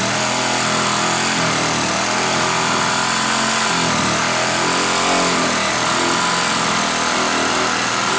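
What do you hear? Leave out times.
DeWalt Atomic 20V compact brushless reciprocating saw (DCS369) running steadily as its blade cuts through a wooden board.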